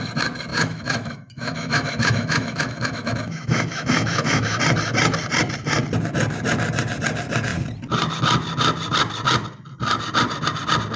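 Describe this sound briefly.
Jeweler's saw cutting through thin metal sheet in quick back-and-forth strokes, piercing out the background of an engraved pendant design. The sawing stops briefly several times.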